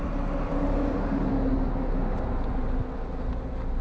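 A motor vehicle's engine over a low wind rumble on the microphone; the engine note sinks slowly in pitch.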